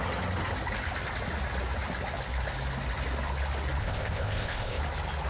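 Water trickling steadily into a garden koi pond, over a low steady rumble that swells briefly at the start.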